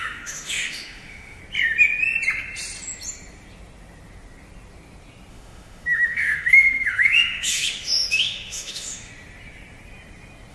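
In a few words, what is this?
bird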